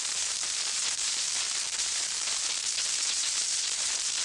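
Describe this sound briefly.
Crackling static.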